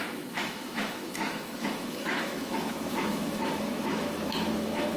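Close-up chewing of pork and rice, wet mouth sounds repeating about two to three times a second, with one sharper click about four and a half seconds in.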